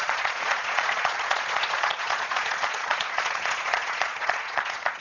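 Audience applauding: dense, steady clapping from many people that dies away at the end.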